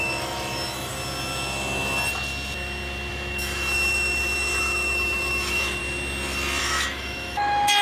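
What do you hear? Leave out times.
Table saw running with a steady whine and cutting wood.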